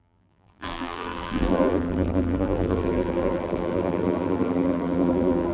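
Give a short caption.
A few short beeps.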